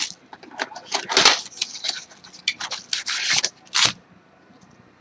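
Crinkling and rustling of foil trading-card packs and their cardboard box being handled: a string of short crackly crinkles, the loudest about one and a half seconds in, dying away near the end.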